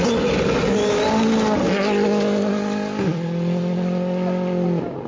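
Ford Fiesta R5 rally car's turbocharged four-cylinder engine running hard on a gravel stage, its pitch dropping in two steps as it shifts, then holding steady before cutting off suddenly near the end.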